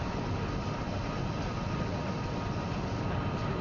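Steady machinery noise of an automated packaging line, with conveyors and a delta picking robot running continuously, and a faint steady whine on top.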